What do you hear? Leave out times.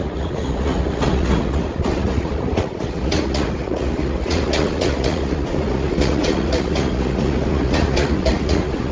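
An R62 subway train pulling into the station.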